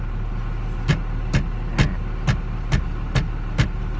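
Ram pickup's Cummins turbo diesel idling with a steady low hum, heard from inside the cab. About a second in, a run of seven sharp clicks comes over it, evenly spaced at about two a second, and stops near the end.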